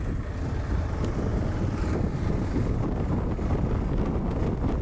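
Steady, loud wind buffeting on the microphone of a moving Hero XPulse 200 motorcycle, a continuous low rush with the bike's running noise mixed in.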